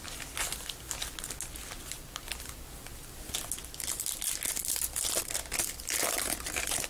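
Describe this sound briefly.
Trading-card packaging being handled: a Panini Select baseball card box and its pack wrappers crinkling and crackling in the hands, with louder bursts of crinkling and tearing.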